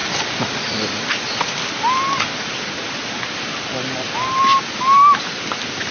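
Baby macaque cooing: three short, clear calls, each rising and then levelling off. One comes about one and a half seconds in and two close together in the second half, with a few faint clicks around them.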